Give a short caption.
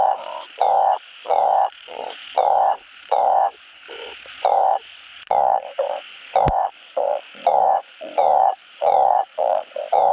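Truncate-snouted burrowing frog (Glyphoglossus molossus) giving its mating call.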